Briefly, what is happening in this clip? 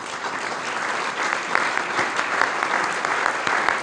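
Audience applauding.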